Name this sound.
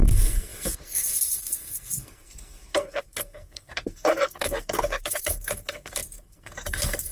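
car keys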